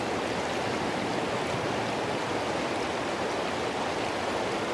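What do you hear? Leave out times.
River water flowing steadily over a stream bed, an even rushing noise.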